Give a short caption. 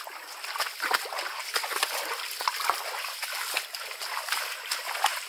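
Bare feet splashing and squelching through shallow water and mud, an irregular patter of small splashes throughout.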